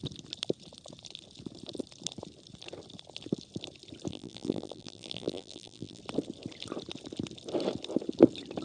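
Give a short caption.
Muffled underwater gurgling and sloshing with scattered clicks, heard from below the surface.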